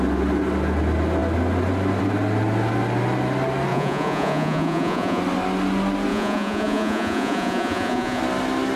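Toyota blacktop 20-valve 4A-GE 1.6-litre four-cylinder engine on a full-load dyno pull, revs climbing smoothly and steadily from low in the range up to the top end, levelling off near the end as the run finishes. It breathes through a decat exhaust and is on a warm-up run.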